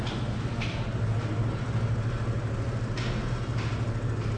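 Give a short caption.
Steady low indoor hum of a building, with a few faint taps scattered through it.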